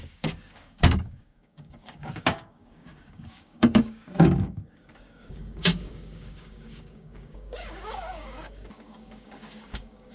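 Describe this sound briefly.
Household things being handled and put away in a camper's wooden cupboards and shelves: a run of separate knocks, clicks and thuds of boxes and cupboard doors.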